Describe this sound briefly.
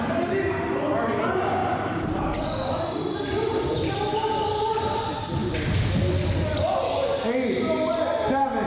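Live basketball play in a gymnasium: a ball dribbled on the hardwood floor, with players' voices calling out and echoing around the hall.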